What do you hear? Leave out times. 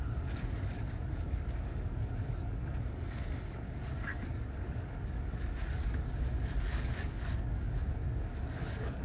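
Steady low rumble heard from inside a car as a Boeing 787-9 jet airliner comes in on final approach.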